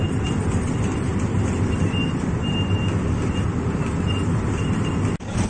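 Hino RK8 R260 bus's diesel engine and road noise heard from inside the moving coach, a steady low rumble. It dips out briefly about five seconds in, then resumes.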